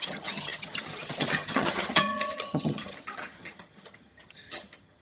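Small clicks and knocks of glassware and a ladle being handled at a punch bowl, with one short ringing clink about two seconds in. The handling noises grow fainter toward the end.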